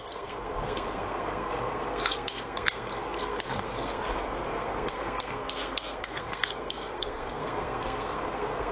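Thick idli halwa mixture boiling in a non-stick pan, with ghee melting into it: many short, irregular pops from bubbles bursting, over a steady hum.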